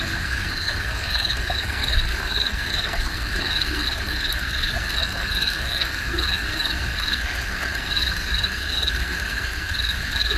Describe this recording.
Frogs chirping, Flow sound, Insects called, Traffic Sound